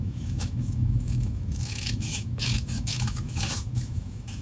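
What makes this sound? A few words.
scissors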